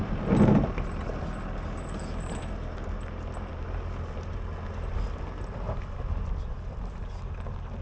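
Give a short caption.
Holden Colorado diesel ute crawling over rough rocky ground towing an off-road camper trailer: a steady low engine drone.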